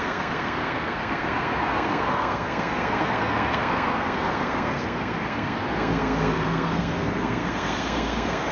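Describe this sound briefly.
Busy city-street traffic: a steady wash of cars passing and idling in heavy traffic.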